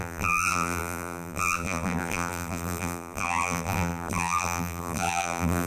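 Hand-crank sausage stuffer being cranked, giving several short squeaks and squelches as the pork sausage mixture is forced through the nozzle into the casing.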